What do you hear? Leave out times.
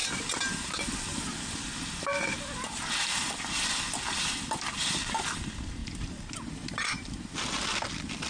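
Small fish frying in oil and masala in a metal kadai.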